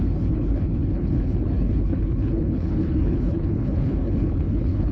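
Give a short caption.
Steady low rumble heard inside the cabin of an Airbus A320 near the runway: jet engine and airframe noise holding an even level.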